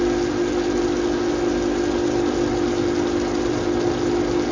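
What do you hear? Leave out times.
Pans of tomato sauce with crabs and prawns and of fish and potato stock simmering gently over low heat, a steady liquid bubbling under a constant low hum.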